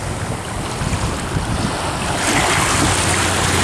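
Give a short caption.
River Thames water washing and lapping at the foreshore, with wind buffeting the microphone.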